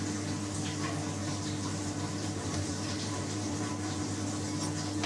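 Steady hum and rushing of a Baxi gas combination boiler running on after being switched off, with a few faint clicks about four and a half seconds in.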